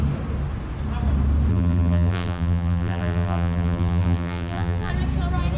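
City street ambience: a low, steady rumble of traffic that swells twice, with passersby talking indistinctly.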